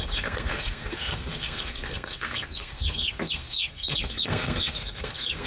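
A brood of baby chicks peeping without pause: many short, high, falling peeps, the shrill calls of chicks alarmed and upset. A couple of brief rustles sound about halfway through.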